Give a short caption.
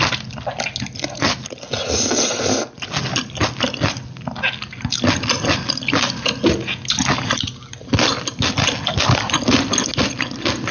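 A person slurping glass noodles and chewing them, with wet, sticky mouth clicks, and several longer slurps among the chewing.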